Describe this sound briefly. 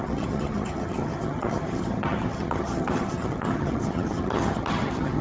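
Chalk writing on a chalkboard: a steady faint scratching, broken by irregular sharp taps of the chalk against the board.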